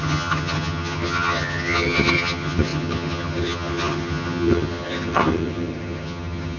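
Cardboard packaging handled as two AA batteries are worked out of their slot in a paper insert: light scraping and small clicks, with one sharp click about five seconds in. A bird chirps faintly in the background.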